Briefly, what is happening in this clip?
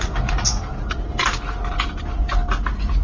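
Plastic parts of a smashed DJI FPV drone and its goggles cracking, snapping and clicking as they are pried and pulled apart with a hand tool, in irregular clusters of sharp clicks.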